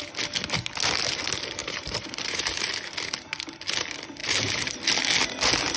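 Clear plastic packaging bags and a cardboard box being handled: irregular crinkling and rustling, loudest about five seconds in.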